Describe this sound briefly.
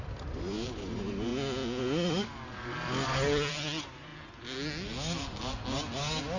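Youth dirt bike engines revving hard, the pitch climbing and dropping over and over as the riders accelerate, shift and back off along the trail.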